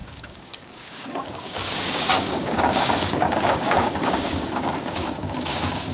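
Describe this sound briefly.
Small-scale live steam locomotive with a short train coming closer, its steam hissing over clicks from the rails and growing louder.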